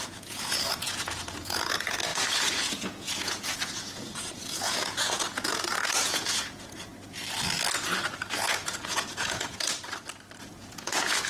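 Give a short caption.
Scissors cutting through a paper plate.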